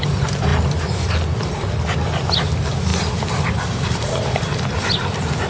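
Young Dogo Argentino puppies play-fighting, panting with a few short high squeaky whimpers, over rustling and a steady low rumble.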